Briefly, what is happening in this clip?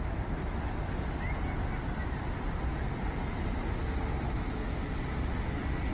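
Large outdoor street fans running, a steady rushing of moving air that is heaviest in the low end.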